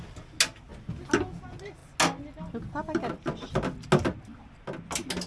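Several sharp knocks and thumps on a boat's gunwale as a freshly caught cod is unhooked and handled against the rail, with quiet voices in between.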